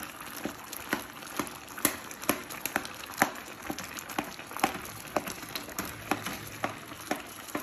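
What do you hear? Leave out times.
Unripe plantain pottage simmering in an aluminium pot.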